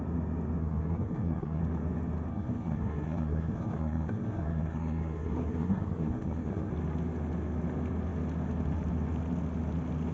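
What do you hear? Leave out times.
Tata Hitachi tracked excavator's diesel engine running steadily while it digs, with a thin whine that breaks off and returns several times.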